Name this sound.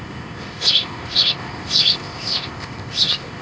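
bird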